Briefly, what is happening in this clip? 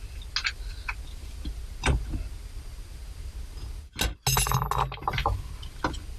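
Scattered metallic clinks and taps of a wrench and socket working on a fuel filter's rear banjo bolt, which is too tight to break loose.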